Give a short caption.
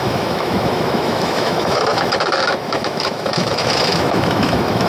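Wet pot rope being hauled by hand over the side of a small open boat, with two spells of water pattering and splashing off the line, over steady wind and sea noise.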